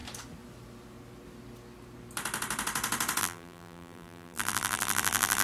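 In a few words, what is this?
adjusting instrument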